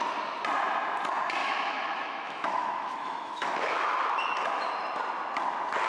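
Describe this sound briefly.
One-wall racquetball rally: the ball cracking off racquets and smacking the wall and floor, about eight sharp hits at irregular intervals, each echoing in the large hall. Short high sneaker squeaks between the hits.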